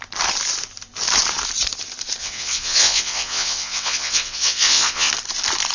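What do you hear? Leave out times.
Plastic bag around a new mechanical keyboard crinkling and rustling as it is handled and unwrapped. The sound comes in irregular crackles.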